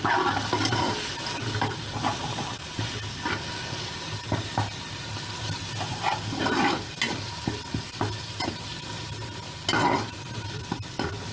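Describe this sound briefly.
Sliced onions, garlic and turmeric sizzling in oil in a metal pot as they brown, with a slotted metal spatula scraping and tapping against the pot as they are stirred.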